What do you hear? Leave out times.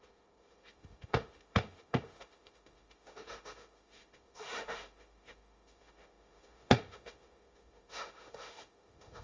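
Spade knocking and scraping in sand and broken mortar at the edge of lifted patio slabs: a run of sharp knocks.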